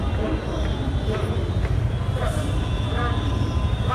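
Loud, steady street noise: a constant low rumble of road traffic with the voices of people around.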